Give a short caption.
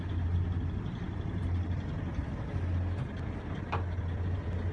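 A sailing catamaran's inboard diesel engine drones steadily as the boat motors under way.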